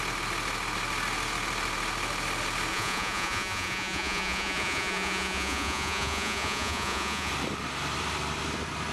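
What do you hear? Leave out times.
Cummins ISC diesel engine of a 2001 Nova Bus LFS city bus idling.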